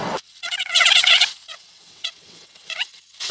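Zip on a fabric tester carry case pulled open in one quick run of about two-thirds of a second, about half a second in. A few light ticks and a soft rustle of the case being handled follow near the end.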